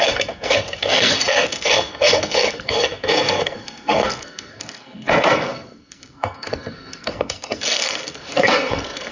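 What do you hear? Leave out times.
Manual meat grinder crushing dry spaghetti.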